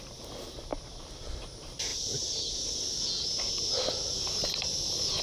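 Insects buzzing steadily in a high pitch, suddenly louder about one and a half seconds in, over footsteps and scattered knocks as someone walks through tall grass carrying a fishing rod.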